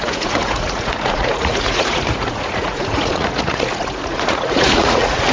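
Sea water splashing and dripping as a gill net is pulled hand over hand out of shallow water, louder about four and a half seconds in.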